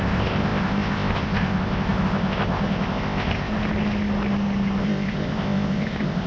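Honda CBR600RR's inline-four engine running at a steady cruise, its note dipping briefly and stepping up a little about two seconds in, then slowly sagging. Wind buffeting on the bike-mounted microphone runs under it.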